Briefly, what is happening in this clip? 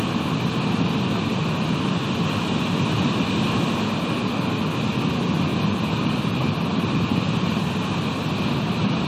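Steady rushing noise of wind and ocean surf picked up by an outdoor nest-camera microphone on a sea cliff.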